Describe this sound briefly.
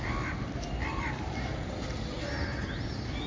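Birds calling outdoors.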